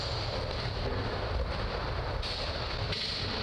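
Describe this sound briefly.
Skateboard wheels rolling and carving on a wooden mini ramp, heard as a steady noisy rumble with a few faint knocks.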